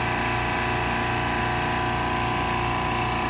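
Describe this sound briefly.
Wood lathe running steadily with a steady motor whine, turning a wooden root-and-resin vase.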